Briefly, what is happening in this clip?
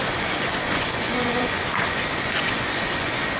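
Steady high-pitched chorus of insects, crickets and cicadas.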